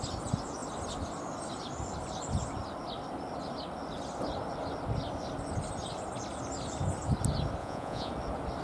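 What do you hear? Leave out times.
Small birds chirping and singing continuously over a faint steady background rumble, with a few brief low thumps.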